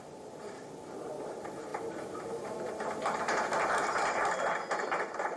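Rapid clicking of many camera shutters as press photographers shoot the manifesto being held up. It is thin at first, builds from about one and a half seconds in, and is densest a little past the middle.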